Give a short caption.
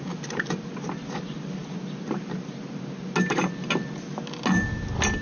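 Homemade no-weld pallet breaker of metal square tubing prying a pallet board: a string of sharp knocks and metallic clanks of the bar against wood and nails, some with a brief metal ring.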